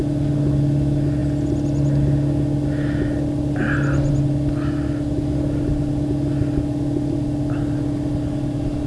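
Air compressor running steadily with a low hum while it fills its tank. A few short soft hisses come over it between about two and a half and seven and a half seconds in.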